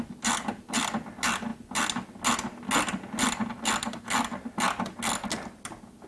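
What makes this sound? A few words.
ratchet wrench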